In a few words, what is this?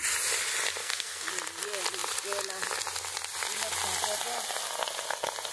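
frying food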